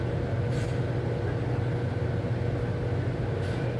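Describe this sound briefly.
A steady machine hum with a low drone and a thin constant tone, broken by a few sharp, light clicks or taps.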